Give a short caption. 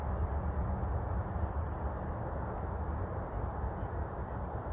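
Outdoor woodland ambience: a steady low rumble with many faint, short, high-pitched chirps scattered through it.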